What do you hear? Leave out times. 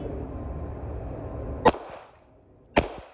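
Two strings of three handgun shots, fired one-handed.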